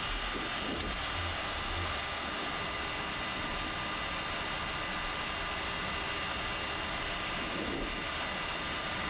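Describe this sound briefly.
Steady cockpit noise of a Boeing 747-400 taxiing after landing, with its jet engines at idle: an even rushing hiss with several steady high whine tones. A few faint knocks come through now and then.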